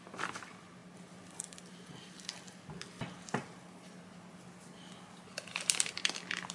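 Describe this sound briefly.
A silicone spatula scraping and stirring soft cookie dough in a glass bowl.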